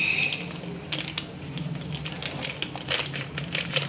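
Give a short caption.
Instant popcorn premix being squeezed from its packet into a hot pressure cooker.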